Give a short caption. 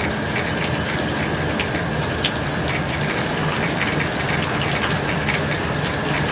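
Steady rain on a tin roof and gutter.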